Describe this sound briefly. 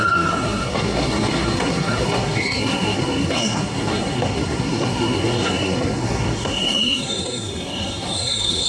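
JR Freight EH200 electric locomotive creeping through the depot's pointwork, its wheel flanges squealing on the tight curves in long, steady high-pitched tones.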